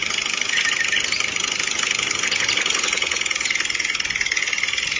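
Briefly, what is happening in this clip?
Tractor engine running steadily with a fast, even chugging.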